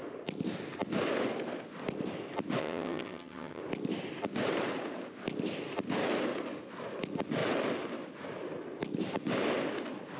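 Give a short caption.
Jekyll and Hyde 320-shot compound firework cake firing a rapid run of shots, tube after tube thumping off with crackling breaks overhead.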